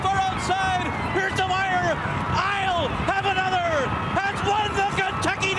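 Racetrack announcer calling a horse race finish in a raised, high-pitched voice over the noise of a crowd.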